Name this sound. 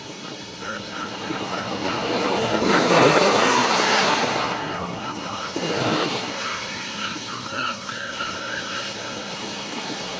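wind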